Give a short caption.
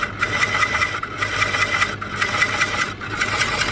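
A cutting tool scraping and shaving dar wood in repeated back-and-forth strokes as a wooden vessel is shaped.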